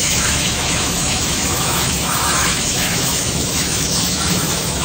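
Steady spray of running water from a bathing sprayer, rinsing a dog's long coat during its bath.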